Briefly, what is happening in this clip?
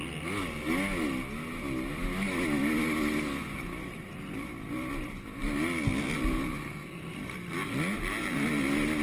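Motocross bike engine, heard from its own onboard camera, revving up and falling back again and again as the rider accelerates and shifts along the track.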